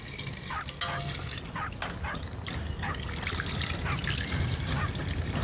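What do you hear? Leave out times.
Milk trickling from a metal pot through a plastic funnel into a glass bottle, with a few light clicks, under a low rumble that grows steadily louder.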